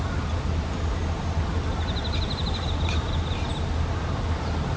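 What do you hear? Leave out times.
Crows giving occasional short caws over a steady low rumble.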